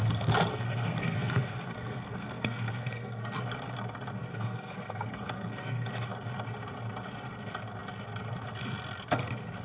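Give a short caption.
Steady street-traffic noise heard from a moving bicycle, with cars running alongside and the level swelling and falling as they pass, plus a few short knocks.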